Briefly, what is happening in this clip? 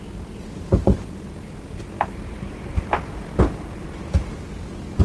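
A kitchen knife knocking down through hard blocks of mochi onto a cutting board, with cut pieces dropped into a glass bowl: about ten separate, irregular knocks and clicks.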